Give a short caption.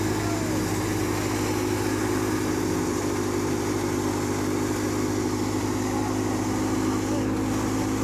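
Tractor-powered threshing machine running steadily while threshing gram (chickpeas): a loud, constant drone of engine and threshing drum with a steady low hum.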